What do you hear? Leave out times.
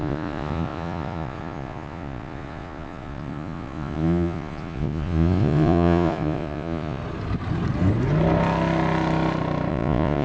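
Audi RS3's turbocharged 2.5-litre five-cylinder engine through a Milltek aftermarket exhaust, revved hard several times, its pitch sweeping up and falling back.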